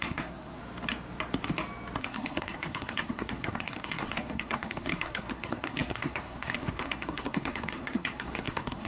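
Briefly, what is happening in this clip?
Fast, continuous typing on a 60% mechanical keyboard with lubed and filmed TTC Bluish White switches, PBT keycaps, an aluminium plate and case foam: a dense stream of key clacks.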